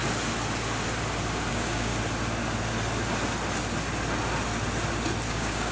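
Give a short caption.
Steady drone of a fishing boat's diesel engine over the rush of water churned up along the hull.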